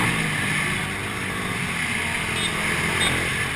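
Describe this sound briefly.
Motorcycle engine accelerating up through the gears and easing off again several times, its pitch climbing and dropping back with each shift.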